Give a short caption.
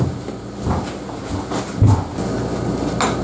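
A few faint, light knocks of plastic cups and lids handled on a kitchen counter.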